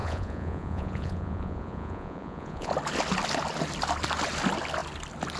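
Water splashing and sloshing, starting about three seconds in, after a low steady rumble.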